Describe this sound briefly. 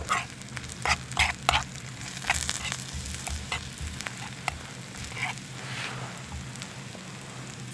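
Sliced onions sizzling in a hot frying pan over a campfire.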